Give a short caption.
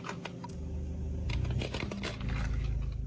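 A car tyre rolling over and crushing small hard objects: a quick run of sharp cracks, clicks and crunches over the low rumble of the car.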